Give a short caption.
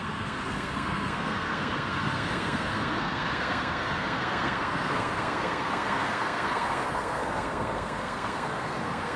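Steady rolling noise of a long freight train of covered wagons, hauled by an electric locomotive, passing at a distance: a continuous rumble and hiss of wheels on rail.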